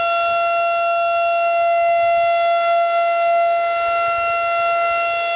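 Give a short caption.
Federal Signal STH-10 electromechanical tornado siren sounding loud and clear, holding one steady pitch with no rise or fall.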